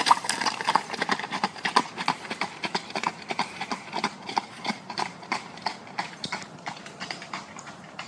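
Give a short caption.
Horses' hooves clip-clopping on a gravel track in a quick, even rhythm.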